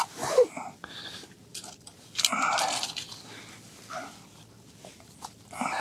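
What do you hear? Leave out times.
Snow and slush crunching as a tip-up is set into an ice hole and snow is packed around it.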